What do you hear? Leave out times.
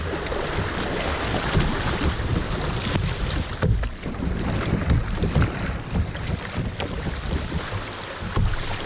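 Shallow river riffle rushing and splashing around a kayak's bow, with wind gusts buffeting the microphone in uneven low rumbles.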